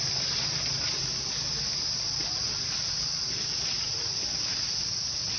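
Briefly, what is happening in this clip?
Steady, high-pitched drone of insects holding one level throughout.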